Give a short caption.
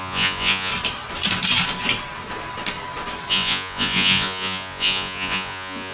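Hands touching and handling braided hair: irregular short, crackly ticks and rustles, coming in uneven clusters.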